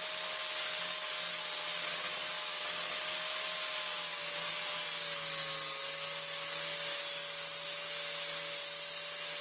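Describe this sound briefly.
High-speed rotary tool grinding down the edge of a motorcycle chain guard. A steady high whine over a rough grinding hiss, the pitch sagging slightly now and then as the tool bears on the part.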